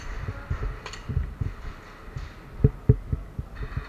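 Two sharp clicks about a second apart, then soft, quick thumps of footsteps on a concrete floor.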